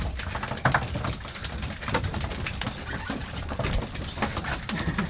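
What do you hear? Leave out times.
Fishing boat's engine running with a low steady rumble, with scattered short clicks and knocks through it.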